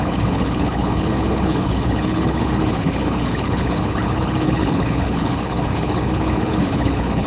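Diesel engine of a hydraulic excavator running steadily under load while its boom shoves a large wooden fishing boat across the sand, a continuous drone with a slightly wavering note.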